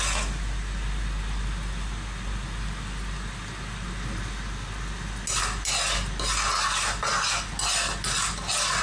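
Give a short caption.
A metal spoon stirring and scraping in a non-stick kadai, in two spells of quick strokes with a quieter pause between. Under the strokes is a faint sizzle of bubbling fat in the pan.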